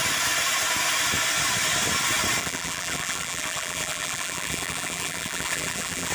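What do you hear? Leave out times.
Band sawmill running steadily while sawing a mahogany log, an even, unbroken machine noise.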